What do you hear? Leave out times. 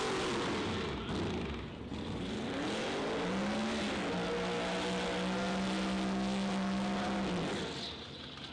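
Two Pro Mod drag-racing cars, one of them a twin-turbocharged 526 ci Camaro, run very loudly with their engines revving in rising sweeps and held at steady high revs.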